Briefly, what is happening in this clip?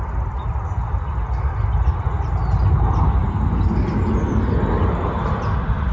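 Outdoor background: a low, unsteady rumble with faint, scattered bird chirps over it.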